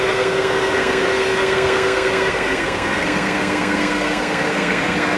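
Steady hum and whine of running machinery, with the whine dropping to a lower pitch about two and a half seconds in.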